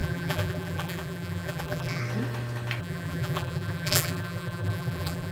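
Scattered light clicks and taps from handling the parts of a ring light's tripod stand and its small plastic fittings on a tile floor, the loudest click about four seconds in, over a steady low hum.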